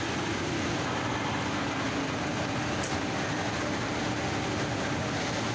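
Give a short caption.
Steel re-rolling mill in operation, with hot bars running through the rolling stands: a loud, steady machinery noise with a constant low hum and a few sharp ticks.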